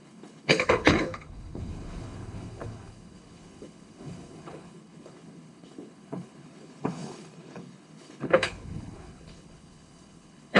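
Suit jackets on clothes hangers being handled and laid on a shop counter right by the microphone: a quick cluster of clacks and knocks about a second in, cloth rustling and small taps, then two more single sharp knocks later on.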